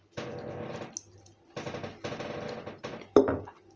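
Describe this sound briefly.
Metal fork clinking and scraping on a ceramic plate at irregular intervals as fried potatoes and egg are scooped up, between stretches of close-up chewing.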